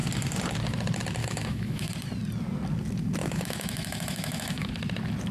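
Airsoft electric rifles firing full-auto, in about four bursts of rapid clicking shots, the longest a little over a second about three and a half seconds in, over a steady low rumble.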